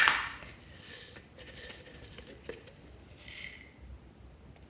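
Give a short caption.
Small plastic containers of glitter and star sequins being opened and handled, with glitter tipped out.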